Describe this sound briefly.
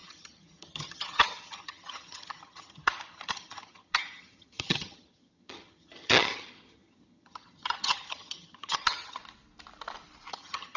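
Plastic toy train handled in gloved hands: irregular clicks, taps and rubbing of hard plastic as it is turned over and its battery compartment is worked.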